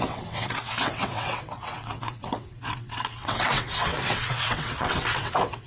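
Fine-pointed craft scissors snipping through patterned paper, a series of short, irregularly spaced cuts as a curved shape is cut out.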